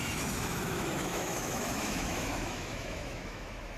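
Jet engines of a Boeing 737 airliner passing low overhead on final approach with its landing gear down: a loud, steady rushing noise that eases off over the last second or two as the plane goes by.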